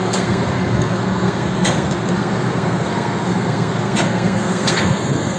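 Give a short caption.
Truck-mounted knuckle-boom crane running steadily while lifting a load, its engine and hydraulics giving a low, even drone, with a few sharp clicks now and then.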